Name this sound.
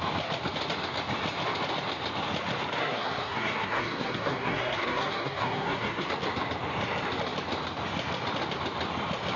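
train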